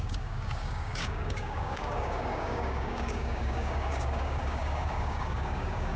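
Steady low rumble of outdoor vehicle noise, with a few brief ticks.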